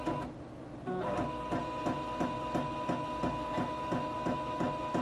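Epson L1800 ink tank printer running its initial ink charge: a steady mechanical whine with regular ticking about three times a second. The whine stops briefly a little under half a second in, then starts again.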